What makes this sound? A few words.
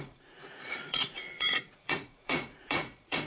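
hammer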